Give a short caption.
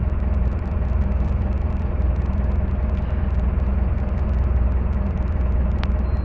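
Mercedes-Benz OH-1115L-SB bus with its OM-904LA diesel engine running with a steady low rumble.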